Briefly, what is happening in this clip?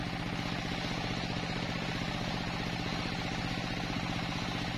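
A home-built table circular saw ripping a log lengthwise: the large blade cuts steadily through the wood over the even drone of the motor driving it.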